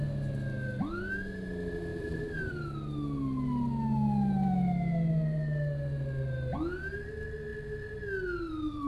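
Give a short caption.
Emergency siren on a slow wail cycle.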